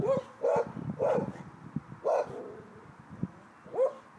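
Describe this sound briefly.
Five-week-old Wheaten puppies yapping and growling in short bursts while they tug at a rope toy.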